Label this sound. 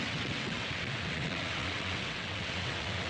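rain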